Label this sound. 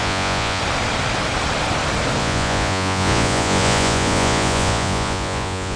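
noise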